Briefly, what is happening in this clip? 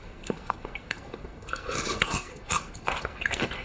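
Close-miked chewing of oven-baked chicken drumstick meat, with irregular wet clicks and smacks of the mouth.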